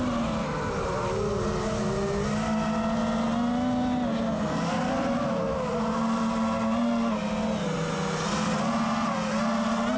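FPV quadcopter's electric motors and propellers whining, the pitch rising and falling as the throttle changes, over a low rumble.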